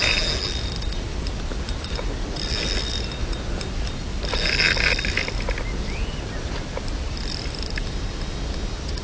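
Spinning reel's drag buzzing in four short bursts of about a second each as a hooked carp pulls line off against it.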